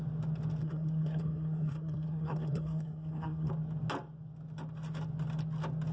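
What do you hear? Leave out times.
A run of sharp clicks and cracks, like hard plastic flexing and knocking, as the freezer's ice tray and bin are handled, over a steady low hum.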